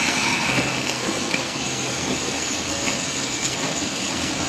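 Automatic flow-wrapping packaging machine running steadily as it wraps jelly cups in film: a continuous mechanical whir, with a faint high whine that sets in about one and a half seconds in.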